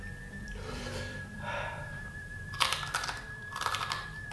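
Crisp jengkol crackers (kerupuk jengkol) crunching as they are bitten and chewed, with soft crunches early and loud crackly bursts about three and four seconds in.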